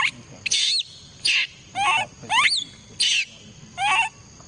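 Baby pig-tailed macaque calling over and over: short, high, pitched cries, each rising and falling, coming about every half second to second. These are the distress cries of an infant monkey on its own.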